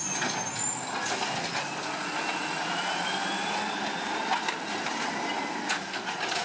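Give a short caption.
Peterbilt 320 garbage truck with an Amrep automated side-loader body pulling up to curbside bins.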